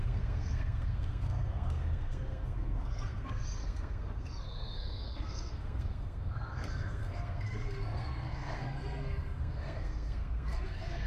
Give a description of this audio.
Schinkestr., playground afternoon ambience, (Sony PCM D50, Primo EM172)